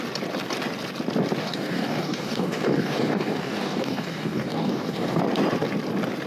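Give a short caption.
Wind buffeting the microphone while a mountain bike descends a dirt and rock trail, its tyres rolling and the bike rattling, with many sharp knocks from rocks and bumps.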